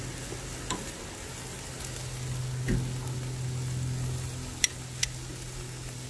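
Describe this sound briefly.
Marinated steak sizzling on a grill over a fire.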